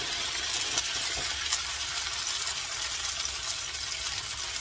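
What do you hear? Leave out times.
Oil-dipped tortilla frying on a hot electric griddle with a crackling sizzle.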